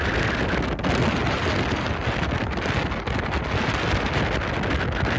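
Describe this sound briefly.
Strong wind buffeting the microphone on the open bow of a moving boat, a steady loud rushing and rumbling, with the hiss of choppy water under it.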